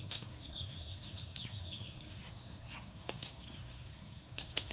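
Sticky homemade slime stretched and pulled apart by hand, giving off scattered small clicks and pops, two of them sharper near the end. A steady high insect buzz runs underneath.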